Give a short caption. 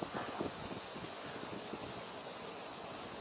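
A steady, high-pitched chorus of insects, unbroken and even in level.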